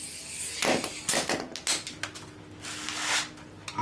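Irregular sharp clicks and knocks, about eight in four seconds, from hands working at a car's raised front wheel as it is taken off the hub.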